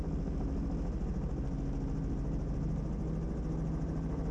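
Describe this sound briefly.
Helicopter engine and rotor running steadily: a loud, even drone with a fast beat from the rotor blades.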